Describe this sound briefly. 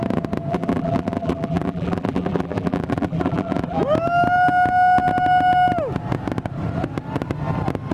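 Fireworks finale barrage: a rapid, dense run of shell bursts and crackling.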